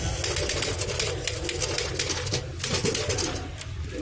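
Old manual typewriter being typed on fast: a quick run of sharp key strikes clacking against the platen, thinning out to a short break near the end.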